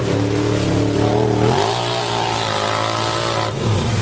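ATV engines revving hard as the quads churn through deep mud. The engine note climbs about two seconds in, then dips and rises again near the end.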